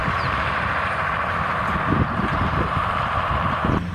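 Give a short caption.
Small engine on a horse-drawn forecart running steadily to drive a round baler, with occasional knocks from the moving rig.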